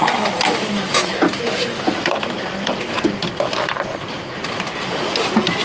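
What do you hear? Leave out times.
Irregular light clicks and taps of hands touching metal lines and parts in a truck's engine bay, over a low steady hum.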